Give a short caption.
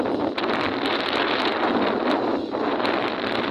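Steady, loud wind rushing over the microphone while moving along a road at riding speed, with vehicle and road noise underneath.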